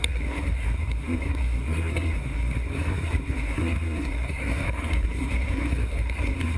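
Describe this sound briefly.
Motorboat running steadily under way, a continuous loud drone of engine with wind and water noise.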